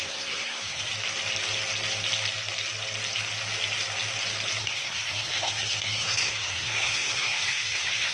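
Hilsa fish heads sizzling steadily as they fry in hot oil in a kadai, over a steady low hum. A couple of light clicks sound about two-thirds through, and a spatula turns the pieces near the end.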